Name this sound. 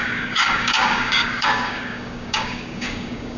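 footsteps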